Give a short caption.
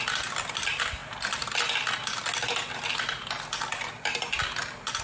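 Plastic balls rolling and clattering through a Duplo-style building-block marble run: a dense, continuous run of clicks and rattles as the balls hit the plastic track pieces and each other. A low hum sits underneath, from the motorised marble elevator.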